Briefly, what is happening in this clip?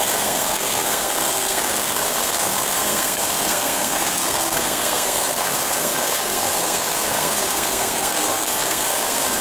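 Steady, even rain falling on leaves and a water surface, with a few slightly louder single drops standing out.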